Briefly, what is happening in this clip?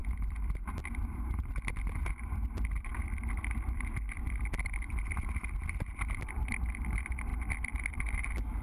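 Wind rumbling loudly on the microphone of a camera mounted on a mountain bike riding a dirt and gravel track, with many small clicks and rattles as the bike jolts over the bumps.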